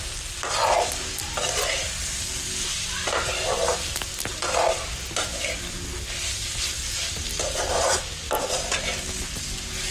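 Crab masala sizzling as it fries in a metal pot, stirred with a perforated metal ladle: a steady frying hiss with repeated irregular scraping strokes and sharp clicks of metal on the pot.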